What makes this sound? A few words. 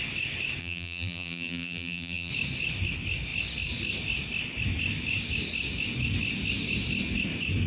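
cricket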